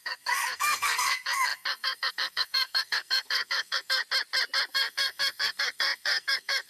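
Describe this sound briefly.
Junglefowl lure calls.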